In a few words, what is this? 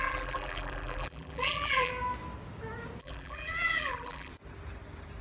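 cat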